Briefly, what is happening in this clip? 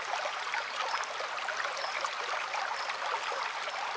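Shallow stream flowing over stones and pebbles in a rocky bed: a steady rush of water with small trickles around the rocks.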